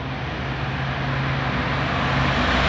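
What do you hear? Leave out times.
Highway traffic passing.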